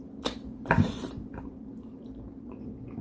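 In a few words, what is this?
chewing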